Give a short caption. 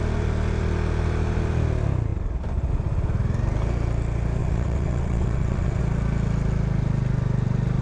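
Bajaj Dominar 400's single-cylinder engine running under way.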